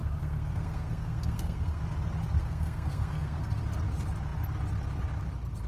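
Off-road jeep heard from inside its cabin as it drives up a rough dirt track: a steady, loud low engine and road rumble.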